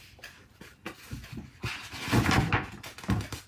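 Pages of a paperback picture book being turned and handled, with faint paper rustling and a short sharp tap near the end.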